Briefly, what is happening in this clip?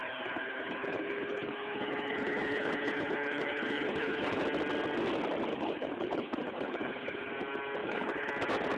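Piaggio Typhoon scooter engine accelerating hard.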